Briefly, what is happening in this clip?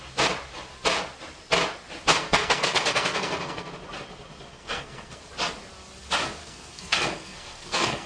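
Streamlined C38 class steam locomotive 3801 starting a train with slow, heavy exhaust beats that gradually quicken, and hissing from its open cylinder drain cocks.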